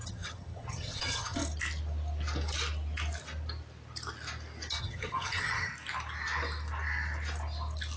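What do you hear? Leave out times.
Eating by hand from a steel plate: fingers mixing rice, scattered clicks and light scrapes on the metal, and chewing.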